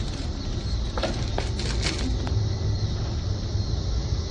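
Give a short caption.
Steady outdoor background noise.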